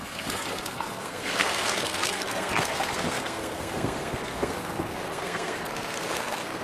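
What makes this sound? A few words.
water lapping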